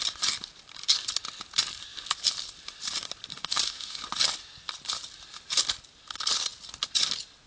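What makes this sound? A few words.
footsteps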